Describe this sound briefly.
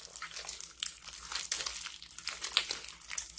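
Crunchy slime mixed with small foam beads being squeezed and kneaded by hand, giving a dense, irregular crackling and popping.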